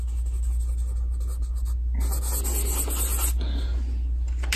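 Red marker pen scratching across paper, with a stretch of rapid scribbling about two seconds in, over a steady low hum. A single sharp click comes near the end.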